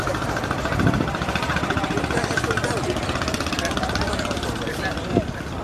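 An engine idling steadily, with people talking in the background.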